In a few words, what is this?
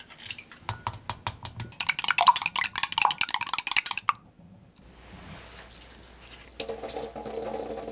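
frying pan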